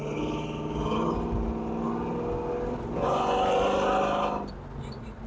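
Cammed LS V8 engine of a 1972 Chevrolet Monte Carlo, heard from inside the cabin, pulling under throttle with its pitch rising and stepping. It grows louder from about three seconds in, then drops off sharply about four and a half seconds in as the throttle is lifted.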